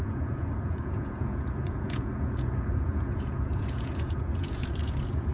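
Steady low road rumble inside a moving car's cabin, with scattered sharp clicks and a stretch of crackling about three and a half seconds in from fingers prying and twisting at a plastic surprise egg.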